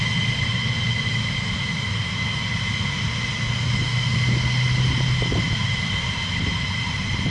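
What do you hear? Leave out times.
F-15E Strike Eagle twin jet engines idling on the ground: a steady high whine of several fixed tones over a low rumble.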